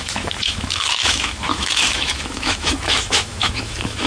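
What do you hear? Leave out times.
Crunchy chewing of a lettuce-wrapped protein-style burger.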